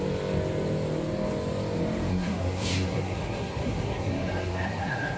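A rooster crows once near the end, a drawn-out call rising then held, over a steady low mechanical hum. A short hiss comes about halfway through.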